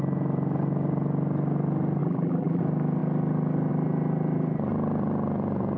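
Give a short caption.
Suzuki VL800 Volusia's 805 cc V-twin exhaust on the move, running steadily under throttle with the engine note changing in a few steps.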